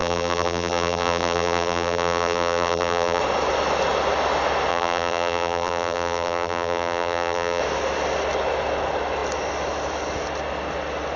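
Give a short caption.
Electric locomotive-hauled train that has just passed the platform running away along the track, its steady rumble slowly fading.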